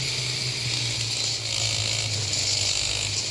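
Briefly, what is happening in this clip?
Go-kart engine running at speed on a track.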